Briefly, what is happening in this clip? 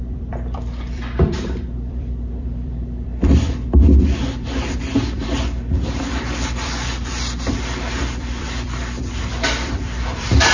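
A cloth scrubbing and wiping the dusty top of a wooden kitchen cabinet, cleaning it with degreaser.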